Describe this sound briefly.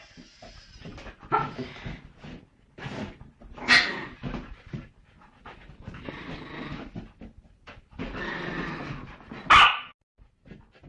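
Dogs playing: a Leonberger puppy and Chihuahuas.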